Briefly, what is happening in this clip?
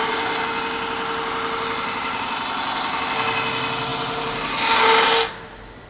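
Ascot S300 PROFIL brushing machine running, its rotating brushes distressing a wooden board.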